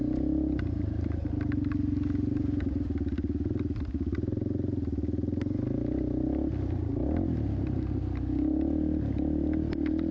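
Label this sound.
dirt bike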